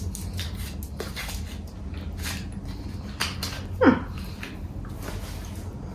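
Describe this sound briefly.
Gum wrappers crinkling and crackling in quick, irregular bursts as two people peel open individually wrapped sticks of Oneo strawberry gum by hand.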